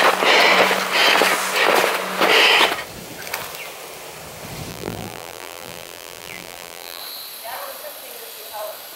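A hiker's hard, rapid breathing and footsteps on snow while climbing quickly uphill, a run of breaths about every second. It cuts off about two and a half seconds in, leaving near silence.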